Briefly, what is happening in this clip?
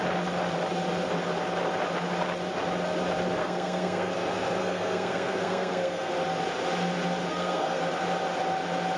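The engines of a 900-horsepower rigid inflatable boat running steadily at speed, a constant drone over the rush of the churning wake and spray.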